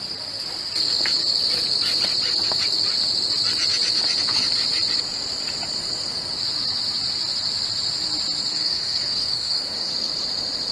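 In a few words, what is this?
insects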